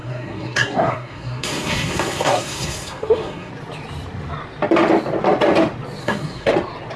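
Kitchen sounds: a tap runs briefly, then hard items clatter and knock together several times, like dishes being handled.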